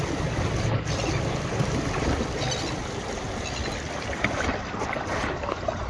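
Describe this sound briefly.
Steady wind across open water, rumbling on the microphone, over the wash of small waves on a choppy lake.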